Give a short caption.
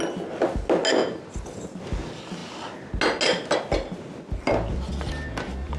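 Glass bowls and small dishes clinking and knocking on a kitchen counter as they are moved about, with a metal spoon tapping against glass. The clinks come irregularly.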